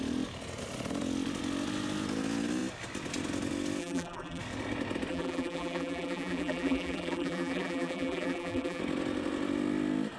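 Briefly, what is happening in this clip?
Dirt bike engine running under the rider, revving up and easing off over and over as the throttle opens and closes, with a few short drops in revs where the throttle is shut off or a gear is changed.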